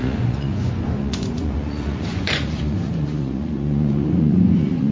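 Small metal parts of a disassembled water pump clinking and tapping as they are handled: a few light metallic clicks, one with a brief high ring about one and a half seconds in and a sharper click about two and a half seconds in. A steady low rumble runs underneath.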